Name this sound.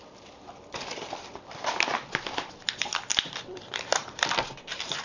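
butter wrapper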